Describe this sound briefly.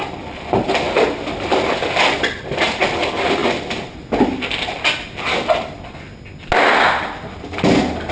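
Latex twisting balloon being stretched and twisted by hand, giving a run of short rubbing squeaks and crackles.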